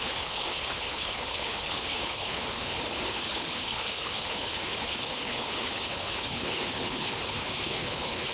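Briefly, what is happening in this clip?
Steady rain falling on a hard surface: a constant hiss with scattered fine drop ticks.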